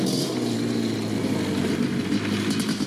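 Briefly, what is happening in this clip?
Suzuki LT500R Quadzilla's 500cc single-cylinder two-stroke engine, breathing through an FMF Fatty pipe and Powercore silencer, revving hard through repeated accelerations, the pitch climbing and dropping again and again.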